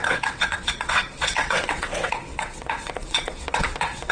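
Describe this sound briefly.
Soldering iron tip scrubbed rapidly back and forth against a metal scouring pad, a fast scratchy metallic rasping in two long bouts with a pause between. This is cleaning a blackened, oxidised tip that will not take solder.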